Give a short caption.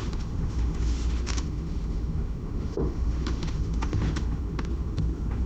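Trading cards being flipped through one by one, giving soft, irregular clicks and ticks over a low steady hum.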